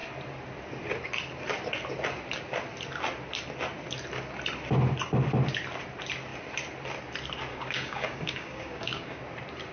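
Close chewing and wet mouth clicks of a person eating rice and dal by hand. About four and a half seconds in there are two or three louder low thuds.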